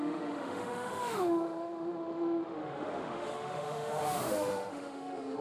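Two TT race motorcycles passing one after the other at racing speed. Each one's high engine note falls sharply in pitch as it goes by, about a second in and again about four seconds in.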